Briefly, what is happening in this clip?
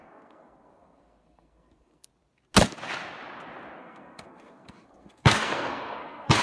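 About fifteen gunshots fired from the prone position, each with a long echoing tail.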